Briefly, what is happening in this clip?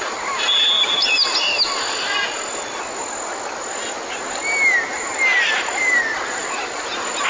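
Forest birdsong: assorted short bird chirps and downward-slurred calls over a steady background hiss.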